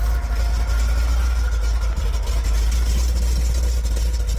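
Chevrolet K5 Blazer's 454 big-block V8 idling steadily.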